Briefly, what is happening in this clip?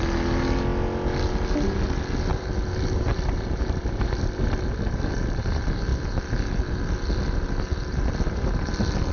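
Honda CX650 cafe racer's V-twin, fitted with Peashooter mufflers, accelerating away from a standstill. The revs rise in three pulls through the gears.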